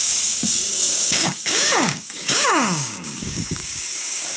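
Air impact gun running on a nut, with a loud hiss of exhaust air; twice its motor pitch sweeps down steeply as it slows.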